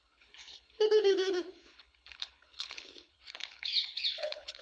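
A young girl's high, wavering drawn-out vocal sound for nearly a second, followed by the crinkling of a plastic snack packet in her hands and a few short vocal sounds.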